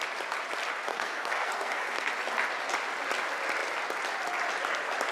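Large seated audience applauding steadily, a dense patter of many hands clapping.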